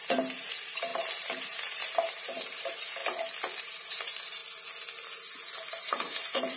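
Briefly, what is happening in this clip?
Chopped onions sizzling in hot oil in a nonstick pan: a steady hiss that grows a little louder, with frequent short clicks and pops.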